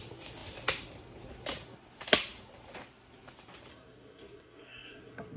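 Handling noise: a few sharp clicks and knocks, the loudest about two seconds in, over a faint low hum.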